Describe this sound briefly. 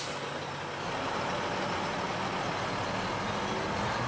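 Mack E7 12-litre inline-six turbo diesel of a Mack RD690S mixer truck running as the truck drives slowly, its engine note rising and falling.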